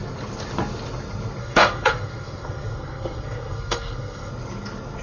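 Computer power-supply leads and their plastic Molex connector being handled: a few light clicks and knocks, the loudest two close together about one and a half seconds in.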